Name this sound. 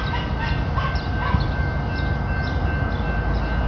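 birds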